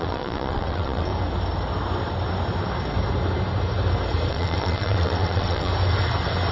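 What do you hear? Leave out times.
Sikorsky S-64 Air-Crane heavy-lift helicopter descending to land.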